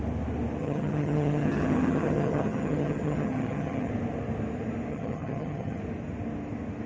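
Passenger express coaches rolling past close by as the train arrives at the platform: a steady rumble of wheels on the rails that swells about one and a half seconds in and then slowly eases.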